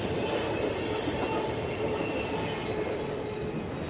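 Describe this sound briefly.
Double-stack intermodal well cars rolling past on the rails, with clattering wheels and a thin wheel squeal.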